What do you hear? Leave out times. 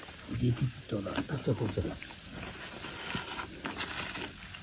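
Crickets chirping in an even, high-pitched run, with faint voices underneath.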